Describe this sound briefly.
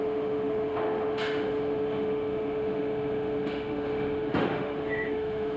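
Steady hum of cooling machinery, holding several even tones.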